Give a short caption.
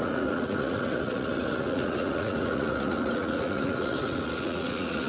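Restaurant gas wok burner running at high flame under a carbon-steel wok, a steady rushing noise that holds the same level throughout.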